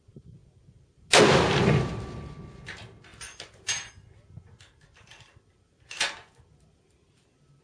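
A single shot from a Barrett 99-1 single-shot bolt-action .50 calibre rifle, about one and a half seconds in: one very loud blast with a long fading tail. Over the next few seconds come a series of sharp metallic clicks and clacks as the bolt is worked, with a louder clack near the end.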